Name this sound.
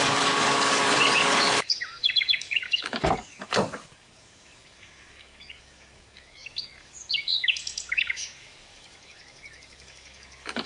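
pump motor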